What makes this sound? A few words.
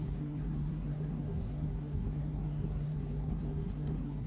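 motor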